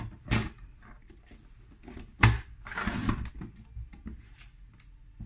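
Sliding-blade paper trimmer cutting a strip of patterned paper. There is a sharp click about two seconds in, then about a second of scraping as the blade carriage runs along its track, with lighter paper rustles and taps around it.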